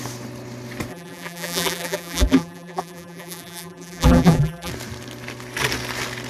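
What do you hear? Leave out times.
Packaging crinkling and rustling as a new blanket is unwrapped and handled, with scattered small clicks.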